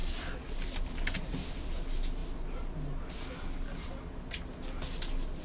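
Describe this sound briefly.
Typing on a computer keyboard: scattered, irregular light clicks over a low steady hum.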